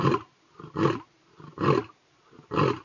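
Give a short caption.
Male African lion roaring.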